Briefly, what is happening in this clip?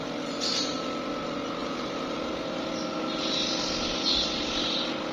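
A steady mechanical hum with several level tones.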